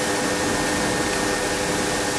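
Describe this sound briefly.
Touchscreen control panel of an FPM inkjet printer beeping at each button press.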